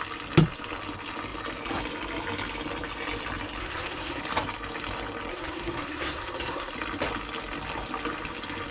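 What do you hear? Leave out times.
Steady rush of running water.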